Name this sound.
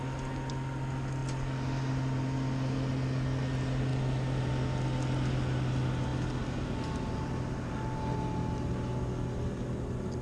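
motorboat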